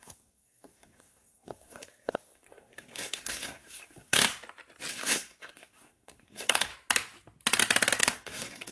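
Plastic toy track set being handled, with scattered clicks and knocks, then several rattling clatters in the second half, the longest near the end.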